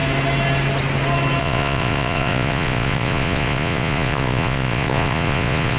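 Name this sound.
tennis ball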